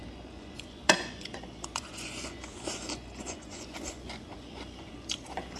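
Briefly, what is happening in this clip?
Eating utensils clinking and tapping against dishes during a meal.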